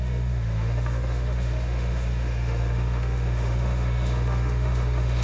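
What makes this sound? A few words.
bulldozer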